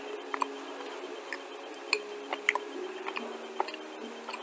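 Dry clay crunching: a dozen or so sharp, irregular crackles and ticks over a faint steady hum.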